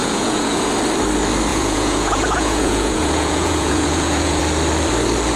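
Frontier OS27 portable band sawmill running steadily under power, its small gas engine driving the band blade through an ash log on the first slab cut.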